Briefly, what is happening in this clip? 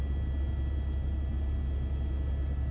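Helicopter cabin noise in level flight: a loud, steady low drone from the rotor and engine, with several thin, steady high whining tones from the turbine held over it.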